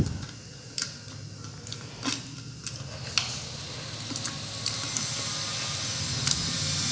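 Hands handling a string of Christmas mini lights and its wires at a jar lid: scattered small clicks and knocks, then a steady rustling scrape from about three and a half seconds in until near the end.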